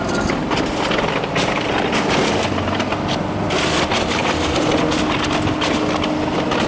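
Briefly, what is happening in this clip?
Caterpillar hydraulic excavator demolishing a small stucco house: its diesel engine runs throughout under continuous crunching, cracking and clattering of breaking wood, roofing and stucco.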